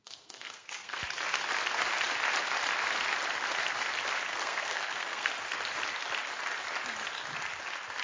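Audience applauding: the clapping starts about half a second in, swells to full strength within another second and stays steady.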